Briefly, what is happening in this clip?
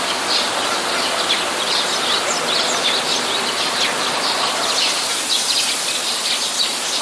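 Outdoor ambience with a steady background hiss and many small birds chirping in short high notes.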